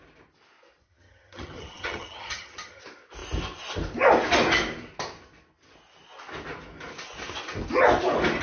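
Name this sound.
punching bag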